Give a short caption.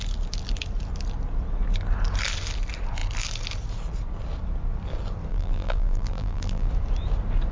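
Close-miked chewing of a mouthful of beef noodle soup, a steady run of wet smacks and clicks from the mouth.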